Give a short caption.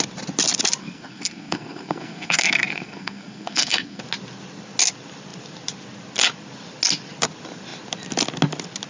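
Plastic LEGO bricks clicking and rattling as they are handled and pressed together: a scatter of sharp, irregular clicks over a faint steady hum.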